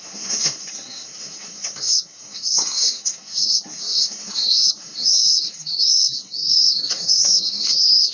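Pigeons' wings flapping and scuffling in a wooden loft, in short sharp strikes. From about two seconds in, a run of short high-pitched chirps, roughly two a second, plays over it.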